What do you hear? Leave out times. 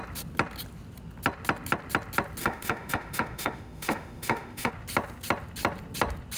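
Kitchen knife slicing a red onion into thin ribbons on a wooden cutting board.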